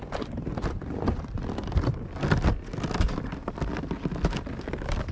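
Footsteps crunching in packed snow, with wind buffeting the microphone in a low, uneven rumble.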